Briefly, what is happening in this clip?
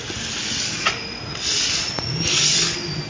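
Plastic squeegee pushed in strokes over holographic rear projection film on wet glass, squeezing the water out from under it: four swishing strokes.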